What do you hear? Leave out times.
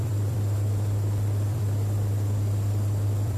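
Cabin drone of a KC-130J Hercules tanker's turboprop engines and propellers in cruise: a steady rushing roar with a low, even propeller hum.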